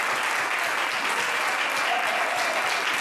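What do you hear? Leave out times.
A group of people applauding steadily, with a faint voice or two calling out over the clapping.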